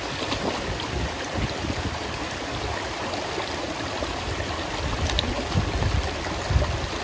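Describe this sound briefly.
Water spilling down a concrete dam wall into a pool and running over rocks, a steady rushing.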